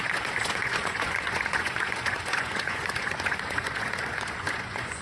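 Audience applauding: dense hand-clapping that gradually thins out and fades.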